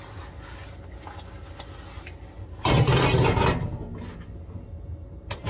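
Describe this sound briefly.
Dishes scrubbed with a sponge in a stainless steel sink: soft rubbing and light clinks.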